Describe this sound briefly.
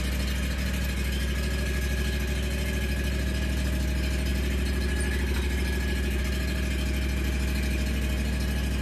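Wright Stander Intensity stand-on mower's engine running steadily.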